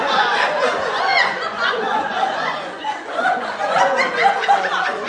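A group of people laughing together, many voices overlapping in giggles and chuckles.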